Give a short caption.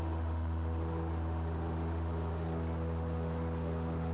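The Cessna 172's piston engine and propeller, heard loud from inside the cabin.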